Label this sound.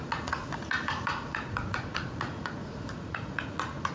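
spoon and bowl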